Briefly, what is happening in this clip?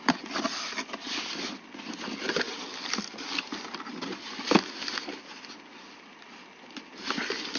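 Hands handling and opening a cardboard box: irregular rustling, scraping and tapping of cardboard, with several sharp knocks.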